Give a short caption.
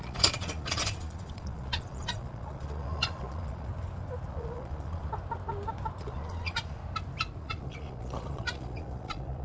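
A flock of guinea fowl and white turkeys feeding, giving short soft calls and clucks, with many sharp taps and clicks scattered throughout and a few louder cracks, over a steady low rumble.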